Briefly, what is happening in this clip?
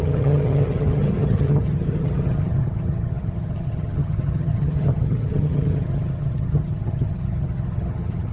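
Engine of a Polaris RZR side-by-side running steadily as it drives along a trail, heard from on board, its pitch shifting a little a few times with the throttle.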